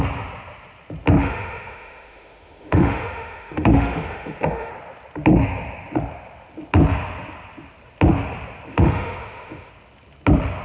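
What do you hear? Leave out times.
Basketball being dribbled on a hardwood gym floor, each bounce a sharp thud that rings on in the big hall.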